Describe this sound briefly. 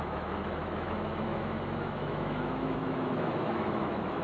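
Vintage fire engine's engine running steadily as it moves off slowly, heard from inside its open cab.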